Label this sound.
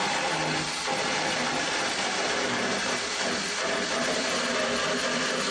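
chainsaw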